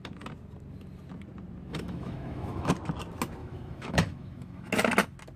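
Hand tools clattering and knocking in a toolbox as someone rummages through it, with a few sharp knocks in the second half and a cluster of clatter near the end, over a faint steady low hum.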